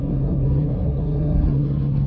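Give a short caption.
Yamaha YZ motocross bike's engine running under the rider at low, even throttle.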